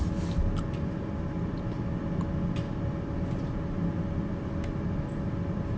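Steady low background hum, with a brief burst of noise at the start and a few faint clicks after it.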